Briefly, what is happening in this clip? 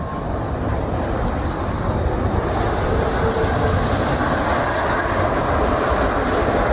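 Jet engine noise from an Airbus A340-600's four Rolls-Royce Trent 500 engines as the airliner rolls out on the runway just after touchdown.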